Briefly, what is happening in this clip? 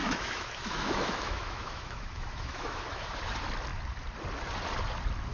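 Gusty wind rumbling on the microphone over a steady rushing wash of lake waves against the bank.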